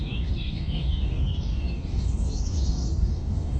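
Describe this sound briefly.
Several songbirds singing in repeated short phrases and quick trills, over a steady low outdoor rumble.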